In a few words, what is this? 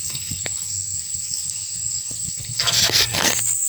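insects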